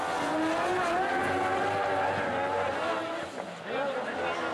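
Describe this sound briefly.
Several speedway sidecar outfits' engines racing, their pitch rising and falling over and over as the riders work the throttles through the turns.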